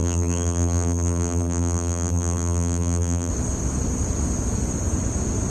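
Insects trilling steadily in one continuous high-pitched drone, with two short rising chirps right at the start over a low background rumble.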